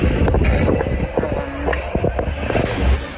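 Wind buffeting a phone's microphone as a heavy low rumble, under a woman's voice.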